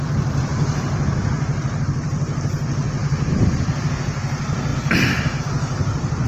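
Tugboat's diesel machinery running with a steady low drone and an even fast pulse, heard from on deck. A brief brighter noise cuts in about five seconds in.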